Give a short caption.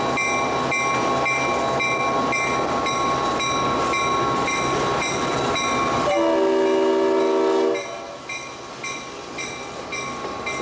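Train moving with a steady track rumble while a bell rings rapidly and steadily.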